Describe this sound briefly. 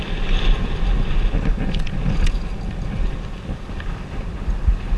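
Specialized Enduro full-suspension mountain bike descending a dirt flow trail, heard from a helmet camera: a steady rush of wind buffeting the microphone over the rumble of tyres on dirt.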